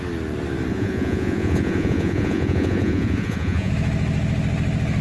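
Petrol chainsaw coming off the throttle after a cut, its engine pitch falling steadily as it winds down, then settling into a steady idle about three and a half seconds in.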